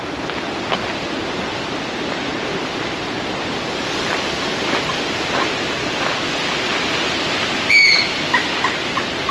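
Wind rushing steadily over the microphone, with a bird giving one loud, sharp call about seven and a half seconds in, followed by a run of short, quieter calls.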